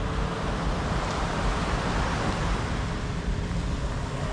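Beach ambience: a steady low rumble of wind and surf, with a faint steady engine hum.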